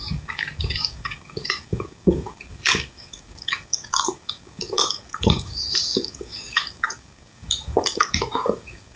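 A person chewing a mouthful of cheese, peanut butter and ham sandwich close to the microphone: faint, irregular wet mouth clicks, with a sharper click about two and a half seconds in.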